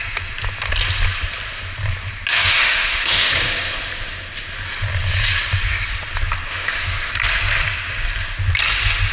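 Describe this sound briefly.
Ice hockey skates scraping and carving on the ice in repeated bursts, with sharp knocks of sticks and puck scattered throughout, over a steady low rumble.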